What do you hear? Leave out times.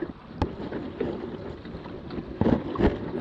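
Water rushing along the hull of a Sunfish sailboat under sail.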